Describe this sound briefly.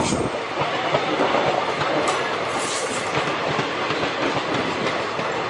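Passenger train coaches rolling past close by, their wheels clattering over the rail joints, with a few brief high-pitched wheel squeals.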